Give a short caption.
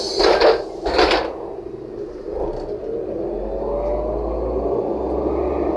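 LiAZ 5292.67 city bus's pneumatic doors closing.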